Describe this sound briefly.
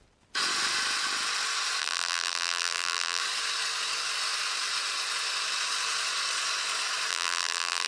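Small 12-volt air compressor in a MotoMaster Eliminator booster pack.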